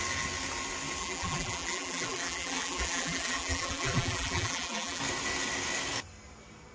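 Flexible-shaft rotary grinder running with a steady whine while it grinds inside the port of a motorcycle cylinder head. It stops abruptly about five and a half seconds in.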